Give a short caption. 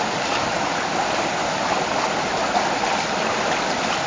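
Stream water running steadily, a continuous rushing.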